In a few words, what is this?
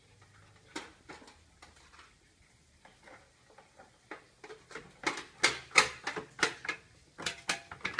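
chopping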